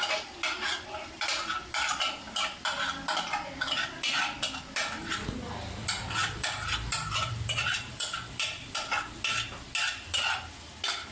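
Metal spoon scraping a thick paste out of a bowl into a cooking pot, in quick repeated strokes, a few a second.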